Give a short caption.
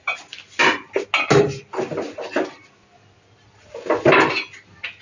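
Knocks and clatter of kitchen things being handled.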